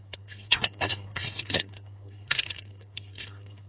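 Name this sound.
metal handling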